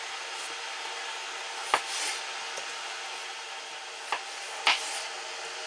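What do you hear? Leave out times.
Kitchen knife cutting on a plastic cutting board.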